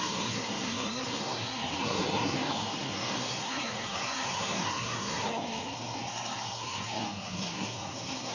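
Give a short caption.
Automatic dough sheeting line running: a steady mechanical whir from its motors, rollers and conveyor belt, with several held whining tones over it.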